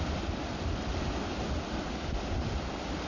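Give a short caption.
Swollen, muddy creek in flood rushing fast down its channel, its churning white-water waves making a steady, even rush of water, with a few short low bumps.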